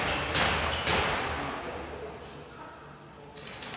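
Basketball bounced on a wooden gym floor by a player at the free-throw line, three bounces about half a second apart, each ringing in the hall. This is the dribble before the free throw is shot.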